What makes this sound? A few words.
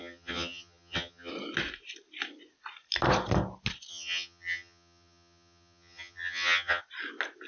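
paracord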